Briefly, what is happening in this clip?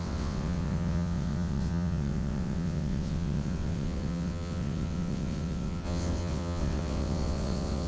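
Old car's engine droning steadily with road and wind noise, heard from inside the cabin at highway cruising speed.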